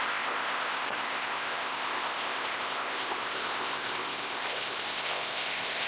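A steady, even hiss of water, with a faint tick or two.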